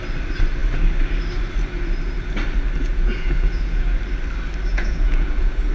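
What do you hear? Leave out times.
Steady low rumble and hum inside the steel hatch trunk, with a few knocks of gloved hands and boots on the steel access ladder during the climb down.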